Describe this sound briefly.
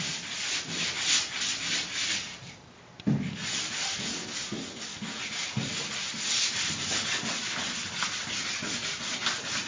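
Sandpaper being rubbed by hand over the coated floor of a truck bed in quick back-and-forth strokes.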